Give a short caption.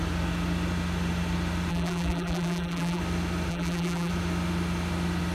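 Beaver TC-20 CNC lathe running with its carriage traversing the ways.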